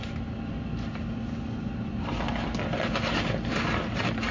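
A faint steady low hum, then from about two seconds in, light rustling and a few short clicks as a hand takes hold of the electric hand mixer resting in the batter bowl.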